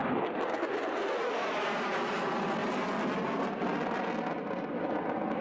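B-1B Lancer bomber flying past with its four afterburning turbofan engines lit: loud, steady jet noise with a slowly sweeping, phasing quality.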